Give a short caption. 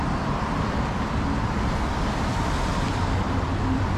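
Steady road traffic noise: a constant stream of cars and heavier vehicles passing on a busy city road, with a deeper engine hum swelling now and then as a larger vehicle goes by.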